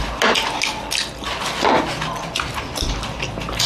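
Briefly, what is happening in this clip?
Wet mouth sounds of several people eating sauce-dipped momo dumplings: chewing, slurping and lip-smacking, in many short quick clicks.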